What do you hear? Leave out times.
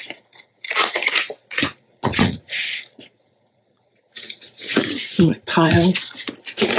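A corner rounder punch (a corner chomper) clipping the corners of patterned cardstock pieces: a series of short, crisp cuts with paper handling between them.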